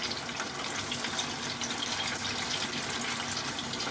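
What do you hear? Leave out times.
Pork cartilage pieces coated in flour and potato starch deep-frying in a pot of oil at a slightly low temperature for a slow fry.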